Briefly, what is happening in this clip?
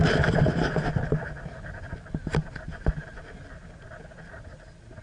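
Handling noise from a camera being picked up and moved around inside a car.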